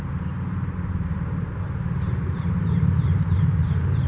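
A low engine rumble, steady in pitch and growing louder, with a small bird giving a quick series of short falling chirps in the second half.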